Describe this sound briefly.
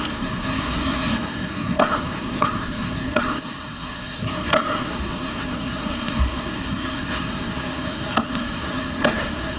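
Cleaver chopping stingray flesh and cartilage on a wooden block: a dozen or so sharp knocks at irregular gaps.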